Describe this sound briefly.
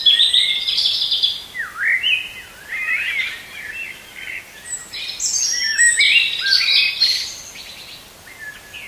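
Birds singing and chirping, several short whistled calls often overlapping, in bouts separated by brief quieter spells.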